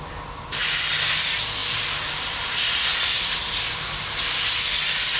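Gravity-feed airbrush hissing as it sprays paint in dagger strokes. The hiss starts about half a second in, swells and eases over three passes, and stops just before the end.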